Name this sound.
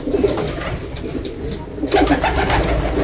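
pigeon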